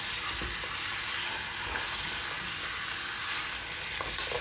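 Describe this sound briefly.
Oxtail pieces searing in butter with chopped onion and carrot in a stone-coated frying pan, stirred with a silicone spatula. A steady frying sizzle with occasional clicks of the spatula against the pan.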